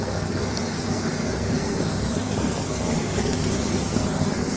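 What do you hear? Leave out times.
A thick curry of taro stolons and small shrimp sizzling and bubbling steadily in a wok on the stove.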